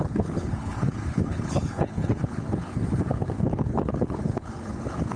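Fishing boat's engine running in a steady low rumble, with wind buffeting the microphone.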